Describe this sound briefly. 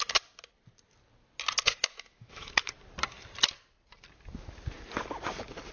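Romanian Md.65 Kalashnikov (AKMS-pattern) rifle in 7.62×39mm firing.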